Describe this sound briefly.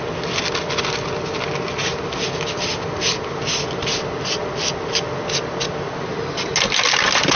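Thin paper napkin rustling and crackling as it is laid onto glue-coated paper and pressed down with fingertips.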